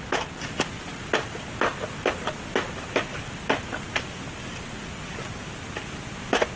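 A steel shovel blade chopping and scraping into red clay mud that is still frozen in places: a run of sharp knocks about two a second, a pause, then two more strikes near the end.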